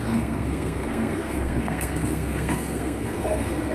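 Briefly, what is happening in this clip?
Wooden spatula stirring and scraping sliced bamboo shoots and drumstick leaves in a frying pan, with scattered clicks against the pan over a steady sizzle of frying.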